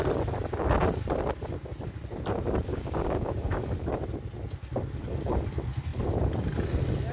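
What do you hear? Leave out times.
Small motorcycle engines running at idle close by, a steady low rumble, with people talking indistinctly.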